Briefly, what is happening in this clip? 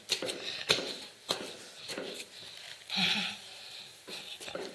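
A wooden pestle pounding boiled yam in a wooden mortar: a faint, steady run of dull thuds at an even pace, the stroke of making pounded yam.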